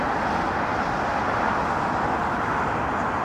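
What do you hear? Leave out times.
Steady road traffic noise from a multi-lane highway.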